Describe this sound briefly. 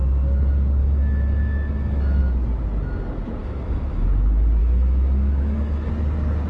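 Heavy truck diesel engine running, its revs rising and falling in stretches.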